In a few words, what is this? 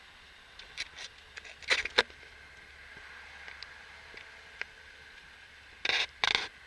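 car engine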